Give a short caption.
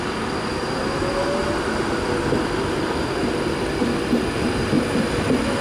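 Class 390 Pendolino electric train pulling away from a station and running past, its wheels running loudly on the rails.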